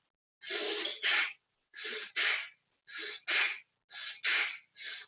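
Slow bhastrika (bellows) breathing through the nose: about five rounds of a quick nasal breath in and a forceful breath out, roughly one round a second, with short gaps of silence between them.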